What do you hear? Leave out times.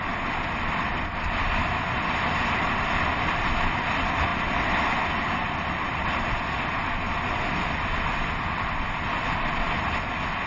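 Steady wind noise on the microphone mixed with the rumble and rattle of a mountain bike rolling over a dirt road.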